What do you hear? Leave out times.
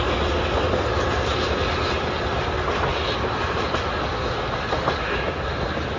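Train wheels rolling and clacking over rail joints, with some wheel squeal and a low rumble, the whole sound fading steadily as the train draws away.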